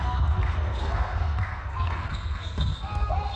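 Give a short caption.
Indoor volleyball play: the ball being struck and bouncing at irregular moments, with short high squeaks of sports shoes on the wooden court and players calling out, all echoing in a large sports hall.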